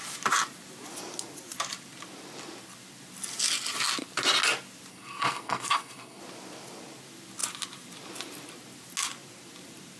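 Small metal craft chain clinking and rattling as it is handled and worked with small pliers: scattered light clinks, a flurry of them about four seconds in and two sharp clinks just after.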